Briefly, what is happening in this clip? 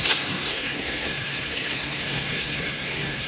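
Water running steadily from a gooseneck tap into a stainless steel sink while hands are washed under the stream.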